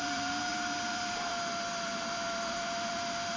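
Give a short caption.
1000-watt STARQ wet and dry vacuum cleaner running steadily with a loud, high motor whine and rushing air, sucking through its upholstery nozzle as it cleans a car's fabric headliner. The pitch shifts slightly a few times.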